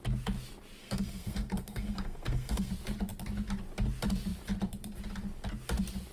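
Computer keyboard keys tapped in short, irregular clusters of clicks as Blender shortcuts are entered over and over: Shift+D to duplicate, R to rotate, then typing 20 for the angle.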